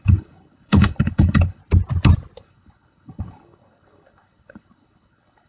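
Computer keyboard and mouse clicks: a single click about half a second in, then a quick run of about eight keystrokes, and a few scattered clicks later.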